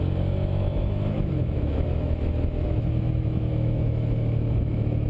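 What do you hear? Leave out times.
Hyosung Aquila GV650i V-twin motorcycle engine running under way, heard from on board.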